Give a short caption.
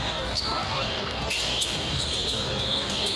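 Live basketball game sound in a large gym: a ball bouncing on the hardwood as it is dribbled, sneakers squeaking, and steady crowd chatter ringing around the hall.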